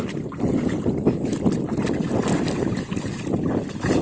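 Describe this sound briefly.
A Landseer Newfoundland dog splashing in a shallow puddle, pawing and stepping in the water in irregular slaps and sloshes.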